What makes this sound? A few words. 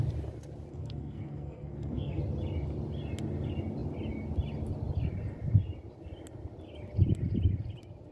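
engine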